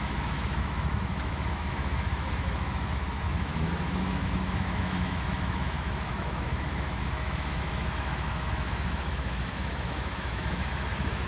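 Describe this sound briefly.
Steady low rumble of road traffic and idling fire engines.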